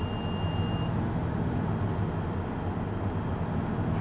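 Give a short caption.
School bus engine idling steadily while the air compressor recharges the brake system.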